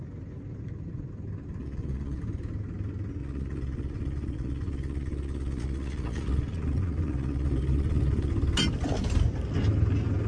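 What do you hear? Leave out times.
Powertrac tractor's diesel engine running steadily and growing gradually louder as the tractor tries to get out of deep mud.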